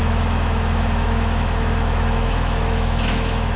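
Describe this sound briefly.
Bobcat S205 skid-steer loader's diesel engine running steadily while it lifts a salt spreader on its forks.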